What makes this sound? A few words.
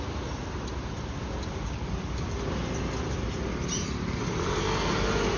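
motorcycle traffic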